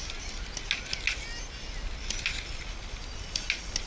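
Scattered sharp pops from paintball markers firing at the biathlon range, irregularly spaced, with a pair in quick succession near the end.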